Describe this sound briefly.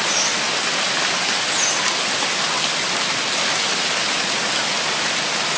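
Steady rain falling, an even unbroken hiss with a few faint drips standing out.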